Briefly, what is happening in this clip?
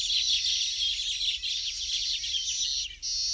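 Baya weavers calling while nesting.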